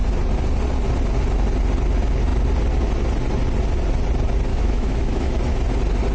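Steady, loud low drone of the ferry KMP DLN Oasis's engines, heard on its passenger deck while under way at sea, with an even rushing noise on top.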